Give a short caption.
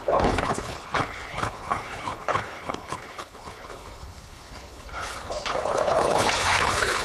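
Skateboard wheels rolling over wooden planking with a steady rumble, broken by sharp clacks and knocks of the board hitting the deck during tricks.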